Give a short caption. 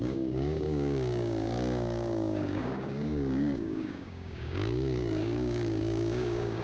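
Pit bike's single-cylinder four-stroke engine, heard from the rider's helmet, revving up and easing off again and again as the bike accelerates, shifts and slows for turns.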